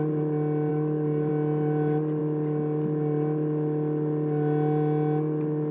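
Kubota excavator running at a steady pitch, a loud unbroken drone, with no hammering from the breaker.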